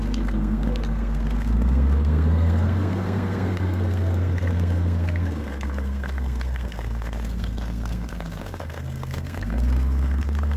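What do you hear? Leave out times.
Case W20F wheel loader's diesel engine running under load, revving up and down several times as it works. Dense crackling and crunching of dry brush and soil runs over it.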